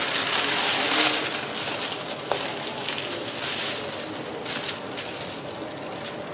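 Clear plastic film crinkling and crackling as hands pull and smooth it over a diamond-painting canvas. It is loudest in the first second and a half, then continues as scattered lighter crackles.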